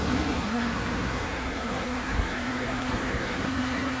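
All-metal retro pedestal fan running on its highest speed: a steady rush of air with a constant motor hum.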